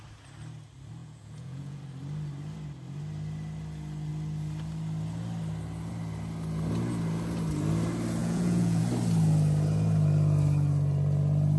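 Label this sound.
SUV engine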